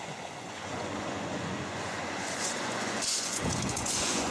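Sea waves breaking and washing on a shingle beach, a steady rush. About three seconds in, wind starts buffeting the microphone with a low rumble.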